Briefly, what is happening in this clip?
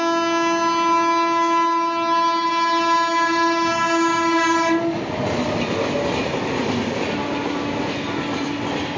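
Train horn sounds a short blast.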